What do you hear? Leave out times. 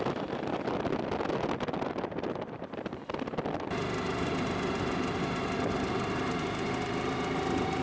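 Motor vehicle running on the road.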